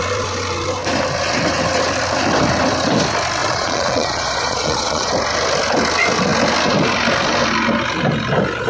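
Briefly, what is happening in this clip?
Diesel engine of a JCB 3DX backhoe loader running.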